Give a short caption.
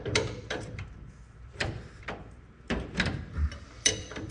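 Hand wrenches clicking and clanking against a three-speed floor shifter's bolts and linkage as they are tightened to take out play in the worn shifter.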